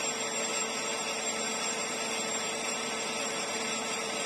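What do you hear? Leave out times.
Metal lathe boring the inside of a large bronze ring: steady cutting noise from the tool shearing off short chips, over the even hum of the running lathe.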